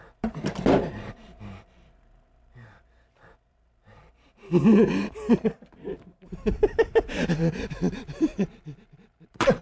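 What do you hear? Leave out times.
A man laughing maniacally: a loud outburst.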